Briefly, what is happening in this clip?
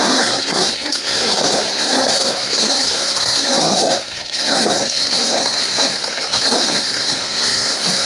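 Clear plastic bag crinkling and rustling as it is handled.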